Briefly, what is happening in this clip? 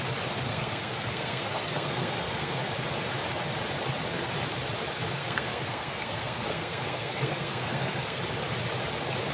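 Irrigation channel water flowing, a steady, even rush with no change.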